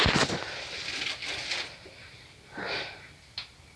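A sharp knock and a short clatter of wood and stove items being handled at a clay wood-burning stove, then faint rustling and a couple of small clicks.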